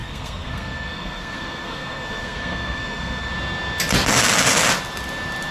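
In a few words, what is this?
welder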